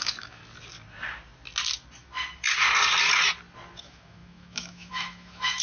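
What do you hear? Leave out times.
Thin clear plastic food-container lids being pried off and handled, giving irregular sharp crackles and snaps of flexing plastic.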